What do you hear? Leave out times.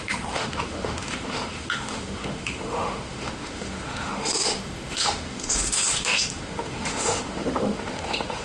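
Close-miked chewing and biting of grilled chicken with sambal: a steady run of small chewing clicks.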